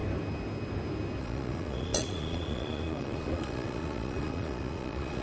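A single sharp clink of a metal fork against a ceramic dinner plate about two seconds in, ringing briefly, with another click near the end, over a steady low room hum.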